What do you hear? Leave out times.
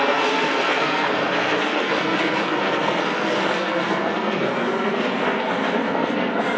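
Eurofighter Typhoon's twin Eurojet EJ200 turbofans, a loud, steady jet noise as the fighter flies past and climbs away.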